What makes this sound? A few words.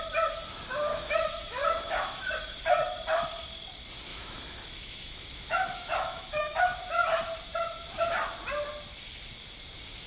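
beagle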